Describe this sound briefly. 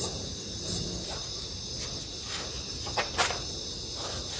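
Night insect chorus: a steady high drone of crickets.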